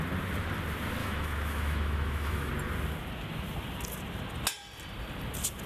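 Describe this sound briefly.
Steady low outdoor rumble of distant traffic.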